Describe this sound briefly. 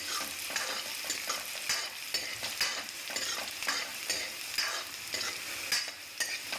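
Chopped onions and curry leaves sizzling in hot oil in a metal kadhai, with a metal ladle scraping and clicking against the pan as they are stirred.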